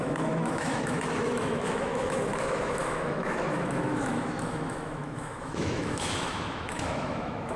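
Table tennis rally: the ball clicking off the bats and the table again and again in quick, uneven succession.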